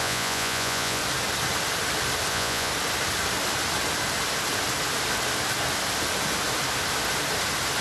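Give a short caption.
Steady rush of flowing water, an even unbroken noise with no distinct splashes or events.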